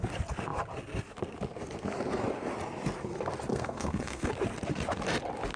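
Packing wrap crinkling and rustling as a carefully wrapped parcel is unwrapped by hand, with many small clicks and taps.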